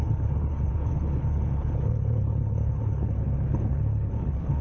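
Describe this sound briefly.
BMW R1200GS Rallye's boxer-twin engine running as the motorcycle rolls slowly, a steady low rumble with some road and wind noise.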